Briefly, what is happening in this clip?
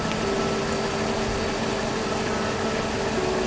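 Steady hum of an idling car engine.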